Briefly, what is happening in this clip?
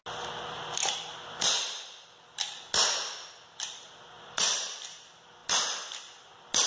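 Umarex Colt SAA CO2 .177 BB revolver shooting.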